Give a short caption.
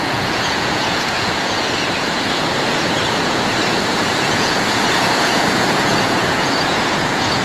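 Surf breaking and washing on a sandy beach, a steady wash of noise.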